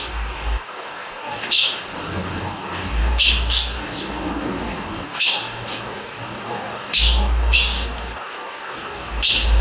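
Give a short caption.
Female ultramarine grosbeak (azulão) calling.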